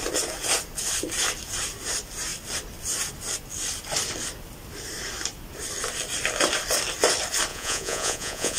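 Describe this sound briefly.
Boar-bristle shaving brush (Omega 10048) working cream lather onto a four-day stubble: fast, soft scrubbing and swishing strokes against the skin, with a couple of brief pauses.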